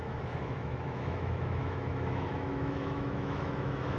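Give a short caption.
Steady engine hum and road noise of a car driving slowly, heard from inside the cabin.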